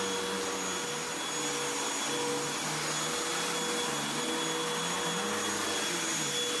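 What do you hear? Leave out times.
Upright vacuum cleaner running on carpet: a steady high motor whine over the rush of air, with lower tones wavering as it is pushed along.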